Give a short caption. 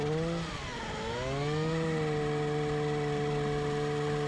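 Two-stroke gas pole saw idling.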